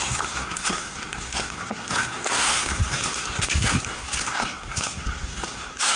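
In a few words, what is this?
footsteps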